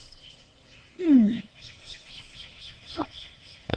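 Small birds chirping quickly and continuously, with a brief human voice sound falling in pitch about a second in and a sharp click just before the end.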